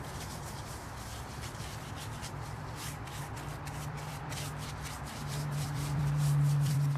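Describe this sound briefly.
A stiff brush scrubbing a greasy transmission case in repeated strokes.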